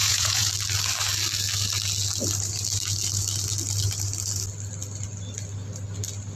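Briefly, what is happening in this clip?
Fried rice sizzling in a metal wok as a plastic rice paddle stirs and scrapes through it. The sizzle eases off, swells again briefly.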